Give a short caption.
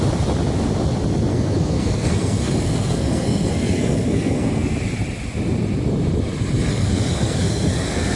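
Black Sea surf breaking and washing up a sandy beach, with wind buffeting the microphone.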